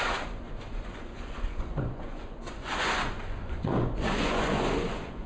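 Foam packing blocks rubbing and scraping against a cardboard box as they are pulled off a laptop and set down, with a sharp knock just before three and a half seconds in.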